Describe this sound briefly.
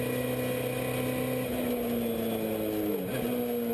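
Honda CRX race car's four-cylinder engine heard from inside the car at racing speed.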